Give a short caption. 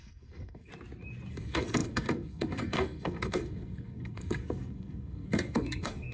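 Sharp, irregular clicks and knocks of hard plastic being handled (a clear acrylic sheet and a white plastic air-conditioner exhaust-hose window adapter) in two runs of taps, over a steady low hum.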